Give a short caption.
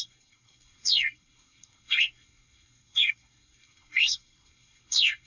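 Red-cowled cardinal calling.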